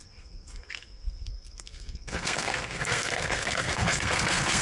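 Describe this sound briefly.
Red volcanic cinder gravel being scattered from a plastic bucket onto soil.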